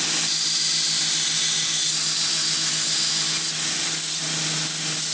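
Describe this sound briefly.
Electric belt grinder running with a metal bracket pressed against its abrasive belt: a steady, loud grinding hiss over the motor's even hum.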